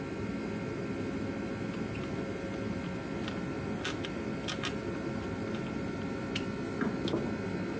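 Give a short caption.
Scattered metal clicks and taps of hand work on a car's underside by the transmission bellhousing, over a steady mechanical hum.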